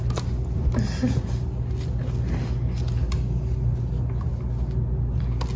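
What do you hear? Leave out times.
Small dog moving about on a pee pad and mouthing a small toy: faint rustles and scattered light clicks over a steady low hum.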